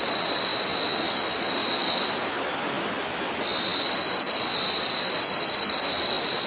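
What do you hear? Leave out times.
Chorus of insects: a steady high-pitched trill.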